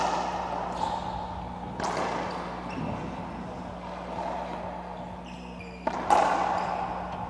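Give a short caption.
Racquetball rally: sharp cracks of the ball struck by racquets and hitting the court walls, each ringing on in the enclosed court.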